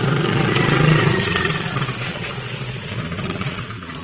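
A vehicle engine running with a fast low pulse, loudest in the first second and a half, then fading as it moves away.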